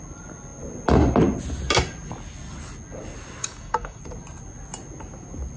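Tableware on a table: three loud clunks and clinks about a second in, from the glass bottle and dishes being handled, then a few light clicks of a metal spoon against a plate while eating.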